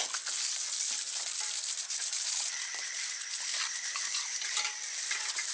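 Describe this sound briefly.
Garden hose spraying water onto concrete and a bike frame, a steady hiss with occasional splatters, as paint stripper is rinsed off the frame.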